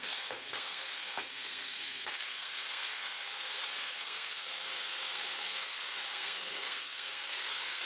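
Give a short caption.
Small plasma cutter with a PT31 torch cutting through metal sheet.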